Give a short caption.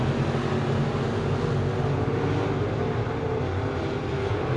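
A pack of crate late-model race cars running laps on a dirt oval, their V8 engines droning steadily as a group, the engine note wavering up and down as the cars circle.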